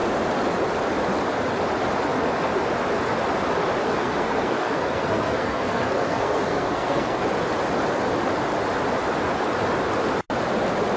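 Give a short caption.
Rushing river rapids: a steady, loud wash of water noise.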